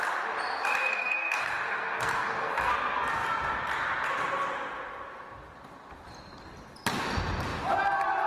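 Volleyball game in a sports hall: the ball is struck and knocked about, with players' shouts. A sudden loud hit comes about six and a half seconds in and is followed by shouting.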